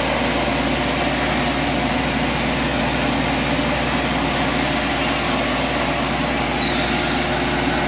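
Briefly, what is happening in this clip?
Band sawmill running steadily: a continuous machine hum with a few constant tones that does not change in level or pitch.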